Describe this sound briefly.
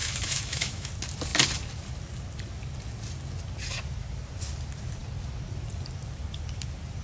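Dry bamboo leaf litter crackling and rustling now and then under a person's steps and knees, and as they handle a fish, over a steady low rumble.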